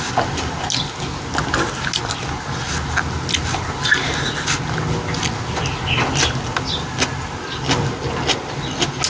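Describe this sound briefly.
A person chewing and crunching raw mustard greens dressed with tomato, close to the microphone: irregular short crunches and wet mouth clicks.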